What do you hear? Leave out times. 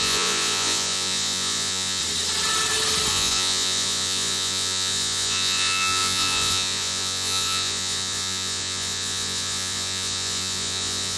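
Bandsaw running steadily with a low hum and a high steady tone, its blade ripping a bark-covered wooden pole lengthwise into strips.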